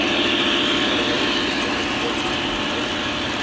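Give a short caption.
O scale model trains running on three-rail track, the wheels clattering along steadily, with a sound-equipped diesel locomotive's horn.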